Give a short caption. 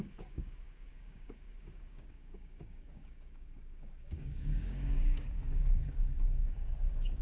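Car driving, heard from inside the cabin.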